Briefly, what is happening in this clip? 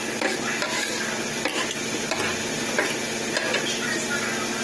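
Metal spoon and fork scraping and clinking against a ceramic plate while scooping up the last of a meal, in short irregular scrapes and clicks, over a steady background hiss.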